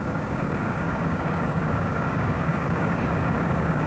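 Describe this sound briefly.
1971 Oldsmobile Delta 88 with its 455 cubic-inch V8 driving along the road: a steady engine note and tyre and road noise, growing louder through the clip.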